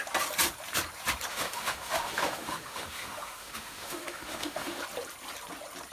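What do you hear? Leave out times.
Muddy water splashing and sloshing as hands and a digging tool work gravel in a shallow pool, with irregular knocks and scrapes of the tool against stones.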